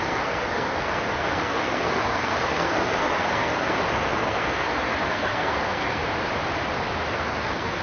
沙崙海灘, New Taipei City - the waves
At the beach, the waves
Zoom H2n MS+XY
Tamsui District, New Taipei City, Taiwan